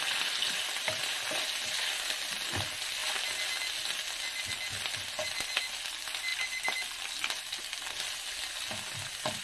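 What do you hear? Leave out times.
Sliced onions sizzling in hot oil in a non-stick pan, loudest just after they go in and easing off slowly.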